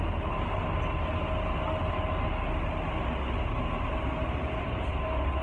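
Steady low rumble of a ferry's engines, with a faint steady hum above it.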